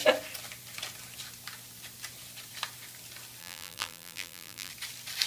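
A kitten playing with a crumpled paper ball on a concrete floor: faint, scattered light ticks and crinkles, a few a second at most, over a steady low hum.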